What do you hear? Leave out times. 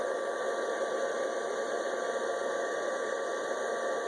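Hot-air popcorn popper running steadily, its fan blowing heated air through green coffee beans, with a faint motor hum under the noise. The roast is still early, before first crack, so no cracks are heard.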